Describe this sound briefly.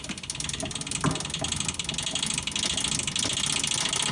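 Edison Diamond Disc phonograph's spring motor being wound with its side crank.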